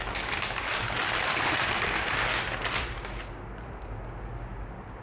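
Paper rustling and crinkling as a kraft-paper mailer and its printed bill are handled and a small boxed charger is slid out, dying away about two-thirds of the way through.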